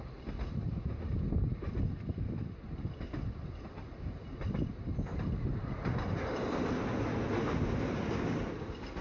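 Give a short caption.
Electric tram running along rails, its wheels clicking and rumbling over the track, with wind buffeting the microphone on the open top deck.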